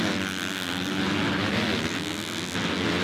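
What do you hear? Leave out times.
Several motocross bikes racing on the track, their engines revving up and falling back over and over, so that their sounds overlap into one continuous, loud mix.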